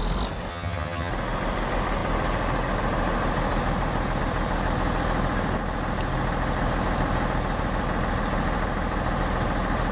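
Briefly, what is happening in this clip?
Mack six-cylinder turbo diesel in a heavy dump truck running steadily.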